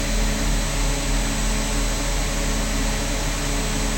Kerpen, Buir, Deutschland - solar power station
solar / photovoltaic power station hum, solar panels stretch about 1km alongside new and not yet finished A4 motorway and heavy duty train line of RWE power. both facilities are neccessary due to the extension of the Hambach opencast lignite / brown coal mine.
(Sony PCM D50, DPA4060)